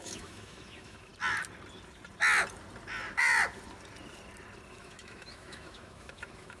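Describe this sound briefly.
House crows cawing.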